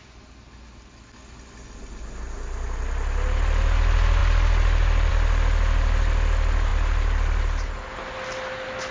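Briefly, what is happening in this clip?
A pedestal fan converted to direct DC power is switched on with a couple of clicks and spins up: a humming tone rises and settles at a steady pitch over the rush of moving air.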